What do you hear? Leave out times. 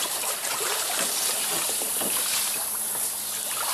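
Shallow river water trickling and splashing around a kayak, with irregular sharp splashes throughout.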